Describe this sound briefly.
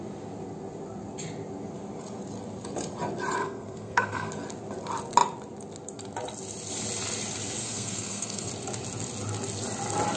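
A steel ladle stirring a hot milky mixture in a nonstick pan on a gas stove.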